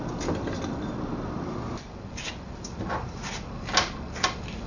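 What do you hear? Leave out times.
Light metallic clicks and clinks of a socket driver and small steel parts of a hydraulic bottle jack being handled on a bench.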